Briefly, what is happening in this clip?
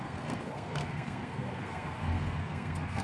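Hard plastic tricycle wheels rolling on a concrete sidewalk: a steady rumbling rattle.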